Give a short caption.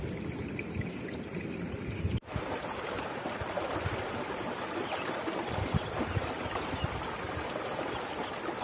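Steady rush and trickle of water running in an irrigation ditch.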